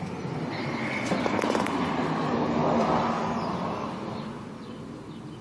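A vehicle passing by, its noise swelling and then fading away over a few seconds, with a few sharp clicks about one and a half seconds in.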